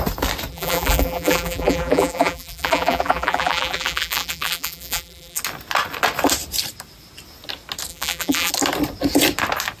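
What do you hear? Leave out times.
A cat scrabbling and pouncing at a wand toy on and around a corrugated cardboard scratcher, its claws scraping and crackling on the cardboard.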